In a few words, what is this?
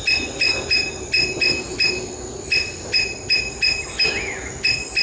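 animal call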